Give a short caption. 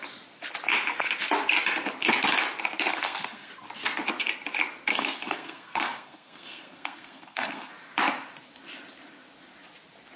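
Standard poodle puppy working a Nina Ottosson Dog Casino puzzle: irregular clacks, knocks and scrapes of the plastic drawers and board as she paws and noses at them.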